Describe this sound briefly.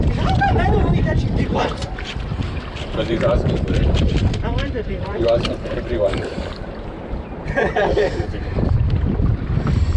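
Gusty wind buffeting the camera microphone in uneven low rushes, with voices here and there.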